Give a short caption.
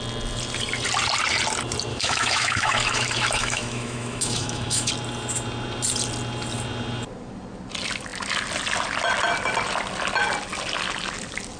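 Kitchen sounds in turn.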